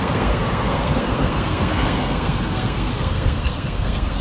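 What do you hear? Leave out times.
Toyota 1JZ 2.5-litre inline-six idling steadily.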